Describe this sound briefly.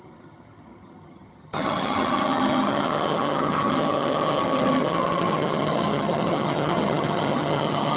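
Southeastern Class 465 Networker electric train running along the platform: a sustained rumble of wheels on rail with faint whining tones that slowly fall in pitch.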